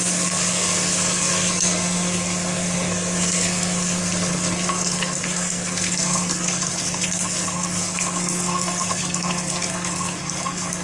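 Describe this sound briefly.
Water mixed with fermented fish paste (bagoong isda) being poured into a pot of hot sautéed garlic, onion and tomato, hissing and sizzling.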